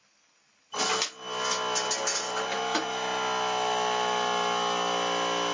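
A ToggleBlok containment valve's powered actuator starts about half a second in with a clatter and then runs steadily as it drives the valve closed. Over it, the control panel's sounder gives a thin high steady buzz.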